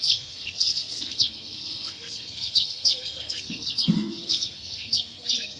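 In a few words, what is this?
bird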